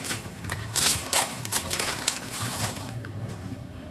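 Crackling and clicking of plastic sheets of self-adhesive craft pearls being pulled out and handled: a quick run of sharp crackles for about three seconds, then it goes quiet.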